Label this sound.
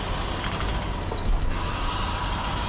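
machinery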